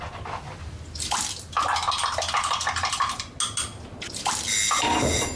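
Water running from a bathroom washbasin tap and being splashed onto the face from the basin. The heaviest splash comes about five seconds in, and the water stops just before the end.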